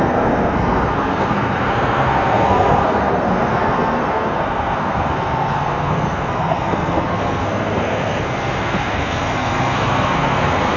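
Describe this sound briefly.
Fire apparatus diesel engines running as the rigs pull out, a steady rumble.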